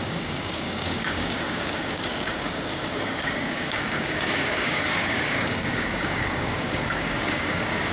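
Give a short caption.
Bachmann Peter Witt model streetcar running on layout track: the steady whirr of its small electric motor.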